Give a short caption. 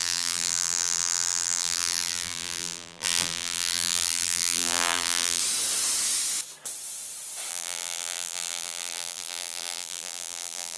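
Hypertherm Powermax85 plasma cutter cutting 10 mm steel plate: a loud, steady hiss of the arc and air.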